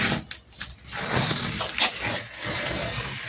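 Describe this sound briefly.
A hand-pulled adjustable leather lace cutter with a No. 22 scalpel blade slicing a 3 mm lace from a stiff, nearly raw cowhide strip, making a scraping sound.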